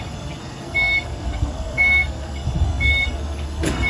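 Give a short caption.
JCB S1930E electric scissor lift raising its platform.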